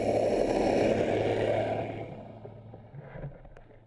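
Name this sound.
water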